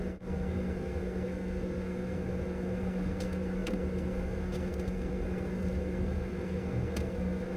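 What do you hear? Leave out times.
A steady electrical or ventilation hum with several held tones, with a few faint ticks and taps scattered through it.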